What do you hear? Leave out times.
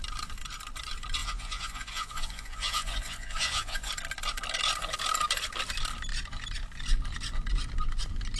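Wind buffeting the microphone.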